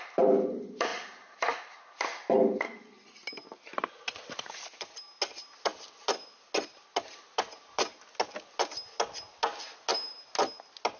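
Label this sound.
hatchet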